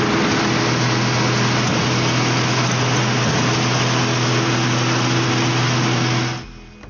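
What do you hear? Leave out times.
Hop combine running steadily as it works along the hop rows, heard from the operator's seat.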